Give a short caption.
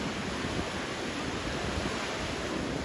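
Small waves breaking and washing up on a sandy beach.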